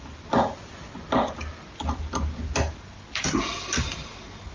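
Small screws and a precision screwdriver clicking against an Elma Jumbo rotary switch as it is unscrewed: a few separate sharp clicks about a second apart, then a short cluster of clicks and rustle as the parts are set down on a wooden desk.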